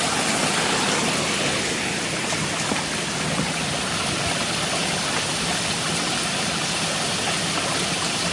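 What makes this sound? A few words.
creek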